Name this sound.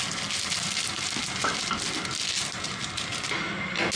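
clicking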